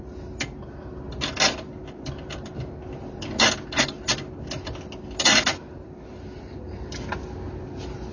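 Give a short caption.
Irregular metallic clicks and knocks from hand tools and fittings being handled at an aircraft crew oxygen cylinder's mounting, over a steady faint hum.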